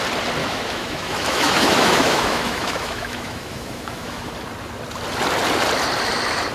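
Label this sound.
ocean waves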